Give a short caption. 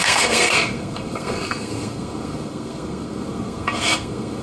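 Stainless steel French press lid and plunger being fitted onto the pot: a light click.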